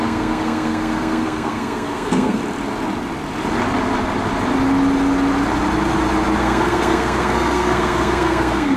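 A motor vehicle's engine running steadily, rising in pitch about three and a half to four and a half seconds in as it picks up revs, then falling and stopping just before the end.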